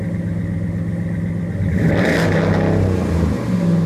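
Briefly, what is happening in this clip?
2002 Nissan Maxima's 3.5-litre V6 through a 3-inch aftermarket exhaust, revved again and again in short rises and falls while the car stands still.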